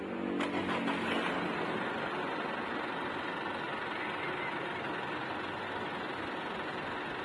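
Mitsubishi Montero diesel engine starting up about half a second in and then idling steadily, just after its fuel filter was replaced and the fuel system bled.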